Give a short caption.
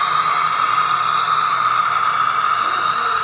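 Model diesel locomotives running past close by: the high whine of their small electric motors and gears, with the hiss of wheels rolling on the rails.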